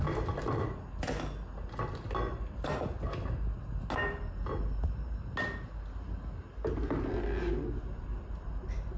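Bowl and plates knocking and clinking on a kitchen counter as pieces of dried fish are gathered into a bowl: about eight separate strikes, two of them ringing briefly like crockery.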